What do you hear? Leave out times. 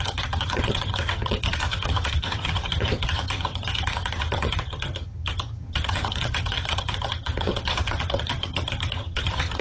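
Steady two-handed typing on a Cherry MX Board 2.0S mechanical keyboard with Cherry MX Red linear switches.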